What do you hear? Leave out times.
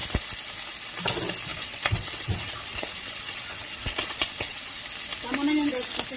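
Raw chicken wings sizzling in hot oil in a frying pan.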